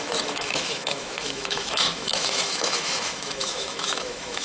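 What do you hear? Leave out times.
Hands working a framed panel and its strap: scattered small clicks, taps and rustles.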